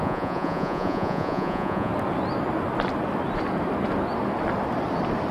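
Forest trail ambience: a steady rushing noise under a small bird's short rising chirps, repeated about every half second, with a couple of light clicks.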